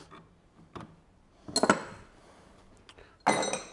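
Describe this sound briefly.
Metal engine parts and tools clinking and knocking as they are moved about on a workbench.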